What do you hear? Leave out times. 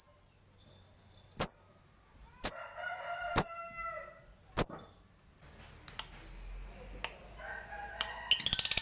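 A lovebird calling.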